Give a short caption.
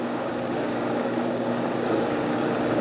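Vitamix high-speed blender motor running, churning cream into butter, growing steadily louder as its speed is turned up.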